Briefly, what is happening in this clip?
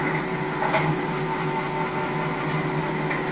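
Steady electrical hum, with a few faint short clicks scattered through it.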